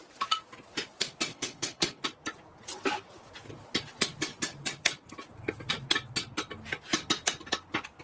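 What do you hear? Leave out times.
Hand hammer strikes on a handled punch driven into a hot Atlantic 33 steel billet on an anvil, punching the eye of a rounding hammer.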